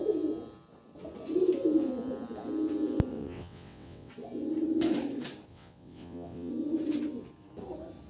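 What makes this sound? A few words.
pigeon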